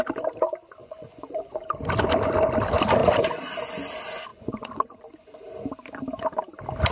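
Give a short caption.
Scuba diver breathing through a regulator underwater: a short high hiss on each inhale.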